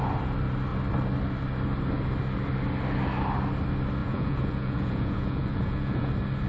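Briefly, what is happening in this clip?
2007 Honda Ruckus 49cc four-stroke single-cylinder scooter engine running at a steady cruising pitch.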